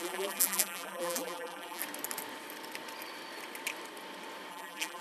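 Plastic screw cap being twisted off an engine oil bottle and the foil seal under it torn open, giving scattered small clicks and crinkles.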